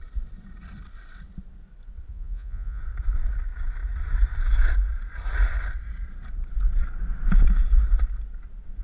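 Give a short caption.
Skis sliding and turning on snow, with several hissing swishes of snow as they carve and scrape.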